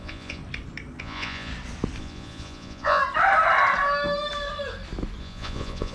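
A rooster crowing once, a single call of about two seconds starting about two and a half seconds in, dropping in pitch at its end.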